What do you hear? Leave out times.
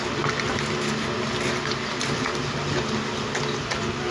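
A dog eating soft rice mash from a shallow metal bowl.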